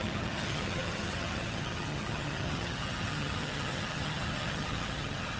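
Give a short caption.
Bobcat skid-steer loader's engine running steadily as the machine drives along and works its bucket, with a few short squeaks over the engine.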